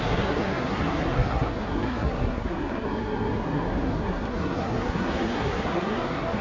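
Shore-break surf washing in over the sand and draining back out in a steady rush, with wind buffeting the microphone as a low rumble.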